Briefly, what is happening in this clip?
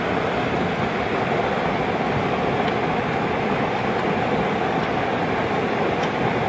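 Shallow river rushing over rocks and small rapids: a steady, even rush of water.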